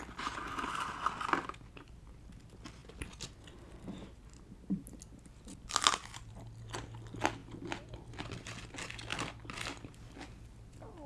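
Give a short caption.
Close-miked eating: biting and chewing a cheeseburger and fries, with scattered sharp mouth clicks and short rustling bursts.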